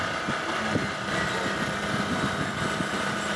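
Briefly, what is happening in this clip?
Construction machinery engine running steadily with a constant whine.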